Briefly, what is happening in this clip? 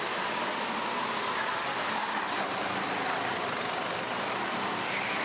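Several go-kart engines running together on an indoor track, a steady loud din with engine whines rising and falling in pitch as the karts accelerate and slow through the corners, echoing in the hall.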